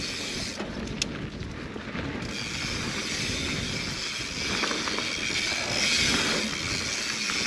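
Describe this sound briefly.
Mountain bike riding fast down a dirt singletrack: tyres rolling over dirt and the bike rattling, under a steady rushing hiss.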